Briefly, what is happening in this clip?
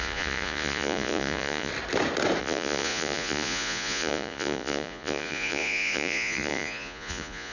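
Aerial fireworks going off in a dense, continuous barrage of bangs and crackles.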